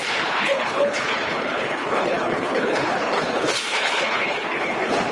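Hockey game play echoing in a large hall: a steady hiss of skates on the rink surface, broken by about four sharp cracks of sticks and puck, with players' voices calling out.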